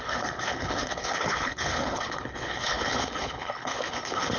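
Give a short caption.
Tissue paper rustling and crinkling as a wrapped gift package is unwrapped by hand, with scattered sharp crackles.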